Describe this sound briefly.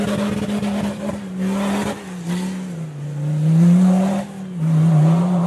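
Land Rover 4x4 engines running off-road: a steady drone from vehicles moving along a dirt track.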